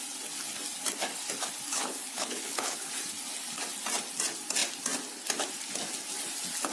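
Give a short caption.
Sliced onions and garlic frying in hot oil in a steel pot with a steady sizzle, while a spoon stirs through them and clicks and scrapes against the pot at irregular intervals. The onions are at the browning stage.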